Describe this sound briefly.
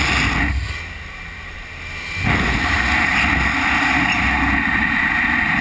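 Steady roar of freefall wind rushing over a helmet-mounted camera during a wingsuit jump.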